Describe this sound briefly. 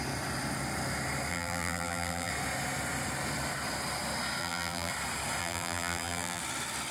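Heavy diesel engines of asphalt-paving machinery running steadily.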